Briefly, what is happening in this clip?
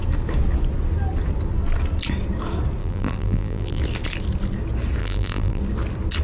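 Close-miked chewing and biting of rice with palava sauce and chicken drumstick, eaten by hand.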